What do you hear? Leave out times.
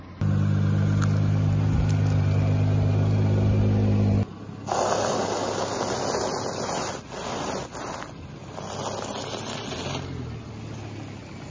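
A car rolling over and crushing a series of objects on asphalt.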